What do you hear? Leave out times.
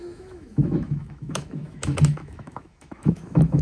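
Footsteps crunching over debris-strewn floor.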